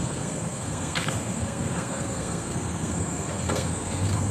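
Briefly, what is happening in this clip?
Steady high-pitched insect buzz with a few scattered knocks.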